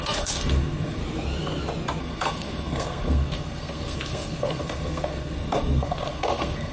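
Screwdriver working the screws of a sealing machine's metal base as its feet are removed: a few scattered light metallic clicks and taps.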